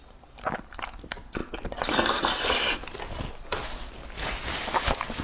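Close-miked mouth sounds of a man biting and chewing braised pork knuckle: a string of wet clicks and smacks, with one denser, louder stretch of about a second starting a little over one and a half seconds in.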